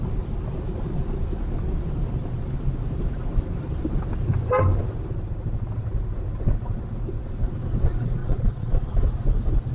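Steady low road and engine rumble heard inside a car's cabin in slow traffic. About four and a half seconds in, a vehicle horn gives one short toot.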